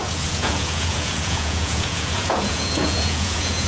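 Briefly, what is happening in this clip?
Stir-frying in a wok over a gas burner: food sizzling steadily, with a metal ladle clanking and scraping against the wok now and then.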